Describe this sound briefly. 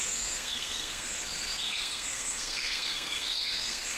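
Small songbirds chirping and singing: many short, high chirps and trills, faint and overlapping.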